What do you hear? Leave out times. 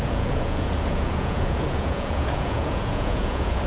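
Street traffic: a steady low rumble of passing vehicles.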